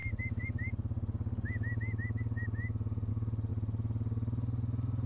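Quad bike engine running steadily at low revs, with two short runs of quick high chirps, one at the start and one about two seconds in.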